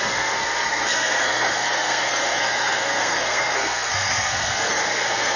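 Neakasa F1 pet hair dryer blowing steadily: a rush of air over a low motor hum, drying a dog's wet belly fur.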